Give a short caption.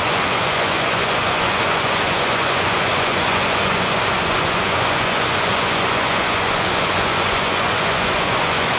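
Rocky mountain stream rushing over small cascades between boulders: a steady, unbroken rush of white water.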